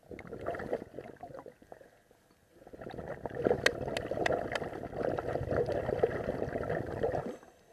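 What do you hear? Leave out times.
Scuba regulator exhaust bubbles heard underwater.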